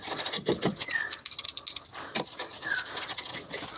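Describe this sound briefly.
Phillips screwdriver driving a small rotor retaining screw into the hub of a new rear brake disc: faint, irregular scratchy clicks of the tip working in the screw head, with a few short, faint squeaks.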